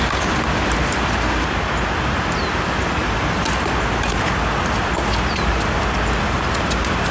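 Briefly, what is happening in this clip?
Tennis balls being struck by racquets and bouncing on a hard court: short sharp pops scattered through.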